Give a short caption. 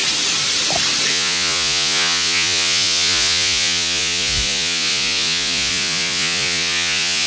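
Water spraying in a steady jet onto a wet concrete floor and the foot of a wall, a constant hiss.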